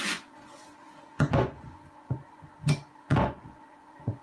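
Wooden cupboard door being opened and shut on its newly fitted brass ball catch, giving about seven sharp knocks as it meets the frame, after a short burst of noise at the start.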